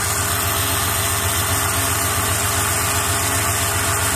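1995 Chevy Suburban's V8 engine idling steadily while water is run through its cooling system to flush out rust.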